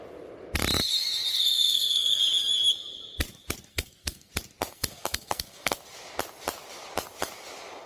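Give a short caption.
A Raccoon Fireworks 'Bang Bros' 44-shot 500-gram consumer cake firing.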